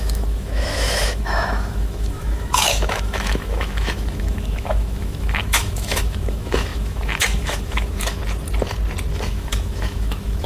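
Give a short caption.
A person chewing and crunching crisp food close to the microphone.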